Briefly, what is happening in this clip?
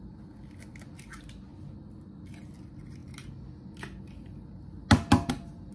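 Eggs being cracked on the rim of a glass bowl.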